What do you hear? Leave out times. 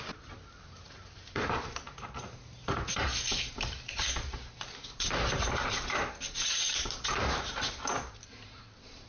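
A hand brush scrubbing wet, rusty steel airgun parts in a plastic tub, in many quick back-and-forth strokes.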